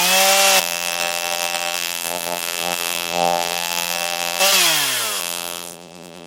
Sound effects > Other mechanisms, engines, machines
Small Chainsaw 2
A small chainsaw cutting down overgrown bushes. Rode NTG-3 (with Rycote fuzzy) into Sound Devices MixPre6. Recorded June 2nd, 2025, in Northern Illinois.
chainsaw, firewood, lumberjack, tree